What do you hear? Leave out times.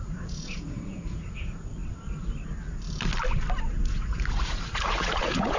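A faint steady insect drone.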